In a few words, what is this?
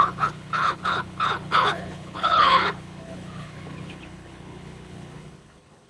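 chicken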